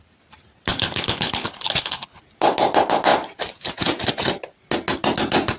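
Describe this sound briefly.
Crinkly plastic wrapper of a ball-shaped toy lollipop crackling as hands twist and peel it off, in four bursts of rapid crackles with short pauses between.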